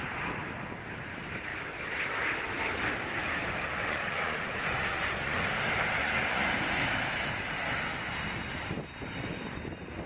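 McDonnell Douglas MD-10-10F tri-jet freighter on final approach, its three GE CF6 turbofans giving a steady jet rumble and hiss with a faint whine. The sound swells as the plane passes close by, then eases about nine seconds in.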